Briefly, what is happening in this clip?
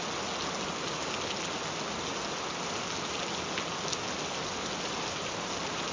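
Gentle rain falling steadily: an even hiss of rain with scattered sharper drop ticks.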